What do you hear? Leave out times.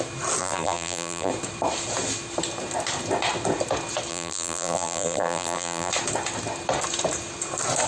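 A wooden spoon stirring a thick croquette béchamel in a stainless steel pot.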